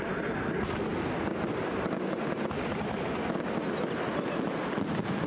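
Aerial fireworks bursting in a dense, continuous barrage: many overlapping pops and crackles with no pause between them.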